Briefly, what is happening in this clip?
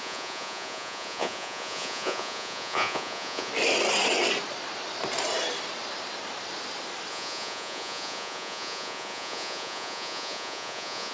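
Cookware and utensils handled on a table: a frying pan, chopsticks and a stainless steel plate giving scattered clinks and knocks.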